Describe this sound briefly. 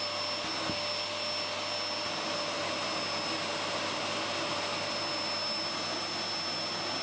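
Hoover Telios canister vacuum cleaner running steadily, its hose nozzle sucking against a sock on a foot. The motor's whine dips slightly in pitch a few times.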